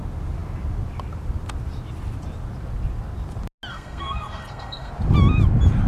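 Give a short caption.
A steady low rumble of wind on the microphone.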